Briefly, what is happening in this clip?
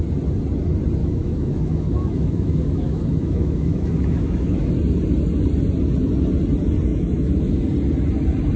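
Steady cabin noise of a Boeing 737-800's CFM56-7B jet engines at taxi power, heard from a window seat beside the engine.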